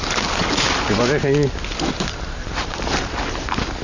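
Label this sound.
footsteps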